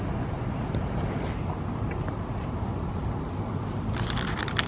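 A cricket chirping in an even, steady rhythm, about four chirps a second. About four seconds in, the crinkling and crackling of a hand grabbing and handling a stiff paper bag.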